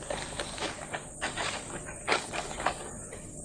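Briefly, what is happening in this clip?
Footsteps.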